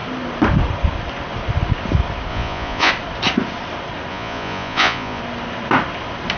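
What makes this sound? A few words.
walking stick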